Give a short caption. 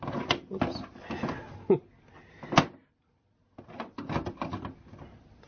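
Plastic clicks and rustles of a Robot Spirits Guair action figure being handled and posed, its joints and sword parts knocking and clicking.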